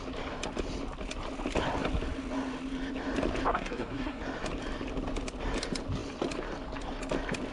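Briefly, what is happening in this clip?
Mountain bike riding fast along a dirt race trail: continuous tyre and wind noise with a low steady hum, broken by scattered sharp clicks and knocks as the bike rattles over the rough ground.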